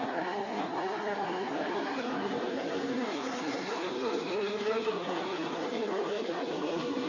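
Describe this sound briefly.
A field of late model stock cars racing around a short oval, several V8 engines running at once, their pitch rising and falling as the cars go around.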